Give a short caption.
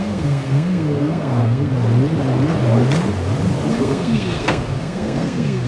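Twin Mercury Verado V12 600 four-stroke outboards running through choppy inlet water, over a steady wash of waves.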